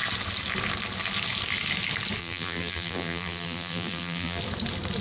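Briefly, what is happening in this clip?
A rava-coated fish slice shallow-frying in hot oil in an iron pan, the oil sizzling and crackling.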